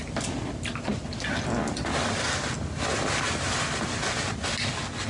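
A person chewing a mouthful of taco, with soft irregular mouth smacks and one sharper click near the end.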